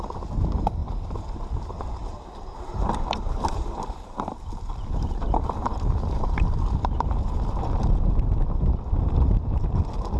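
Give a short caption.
Mountain bike descending a rough dirt trail: a loud, dense rumble of tyres and wind on the microphone, with frequent rattles and knocks from the bike over the ground.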